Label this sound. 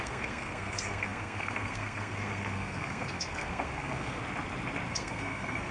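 rain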